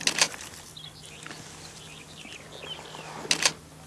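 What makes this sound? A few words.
insect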